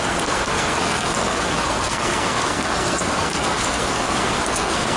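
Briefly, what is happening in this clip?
Gentle, steady rain falling: an even hiss with scattered single drop ticks.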